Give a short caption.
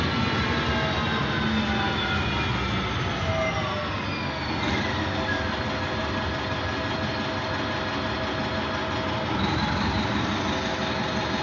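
Interior drivetrain sound of a 1989 Gillig Phantom transit bus with a Detroit Diesel Series 50 engine and Voith D863.2 transmission.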